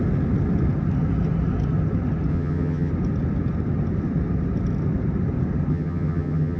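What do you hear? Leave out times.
Airbus A319 cabin noise from engines and airflow as the jet slows on the ground.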